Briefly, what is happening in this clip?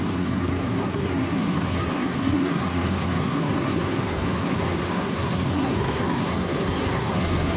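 Engine of a tracked rice-transport crawler running steadily as it crawls through mud under a heavy load of rice sacks, with a faint thin whine above it.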